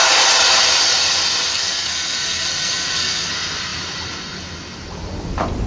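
Liquid finish running and dripping off a freshly dipped wicker chair frame onto a draining grate: a steady hiss that starts suddenly and slowly dies down as the frame drains.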